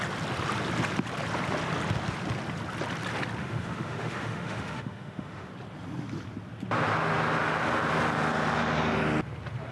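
Wind noise on the microphone over outdoor ambience, changing abruptly several times. From about six and a half seconds in, a louder steady motor hum runs for about two and a half seconds, then cuts off.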